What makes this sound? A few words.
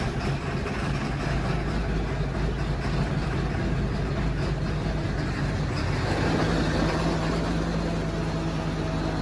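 tractor engine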